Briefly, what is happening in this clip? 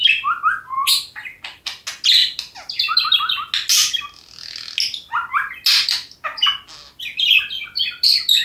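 Budgerigar warbling.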